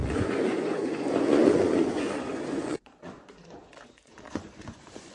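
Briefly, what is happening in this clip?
Knocking and rustling as an office chair is handled and moved, with a dense loud stretch that cuts off suddenly.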